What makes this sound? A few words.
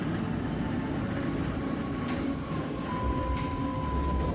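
roller coaster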